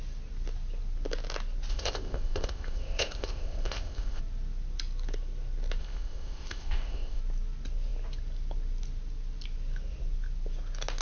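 A person eating raw lime-cured crab: chewing, with irregular sharp crunches and clicks as crab shell is bitten and cracked.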